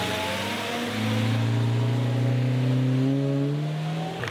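Pre-war car's engine pulling away under acceleration. Its note dips briefly about a second in, then rises steadily in pitch and grows louder, and drops off near the end.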